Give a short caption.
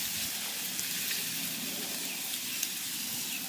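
Guinea pigs munching fresh garden weeds and grass: a steady, crisp crackle of chewing and rustling stems that swells and fades.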